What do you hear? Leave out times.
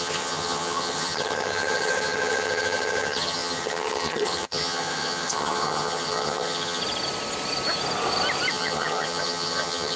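Mountain countryside ambience: many faint bird calls scattered throughout over a steady, high, evenly pulsed insect chirring.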